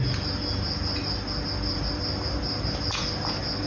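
Crickets chirping faintly and steadily, a high, evenly pulsing tone. A single short click sounds about three seconds in.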